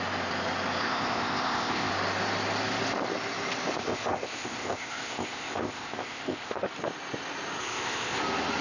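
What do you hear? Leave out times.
Scania R560's V8 diesel engine with a straight-pipe exhaust, heard from inside the cab while the truck drives. It pulls steadily in several stretches, with brief drops between them as it changes gear.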